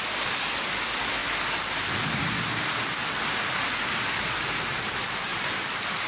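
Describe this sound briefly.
Heavy thunderstorm downpour: rain pouring onto the road in a dense, steady hiss.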